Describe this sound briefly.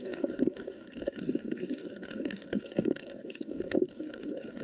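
Underwater ambience picked up by a camera underwater: a steady, muffled rush of water with frequent sharp clicks and crackles.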